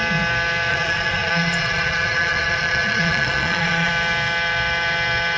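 Handheld ultrasonic nebulizer running with a steady electric hum made of several even tones.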